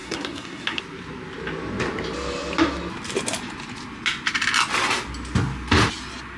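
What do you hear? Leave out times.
Kitchen dishes and cutlery clinking and knocking in an irregular series of sharp clicks.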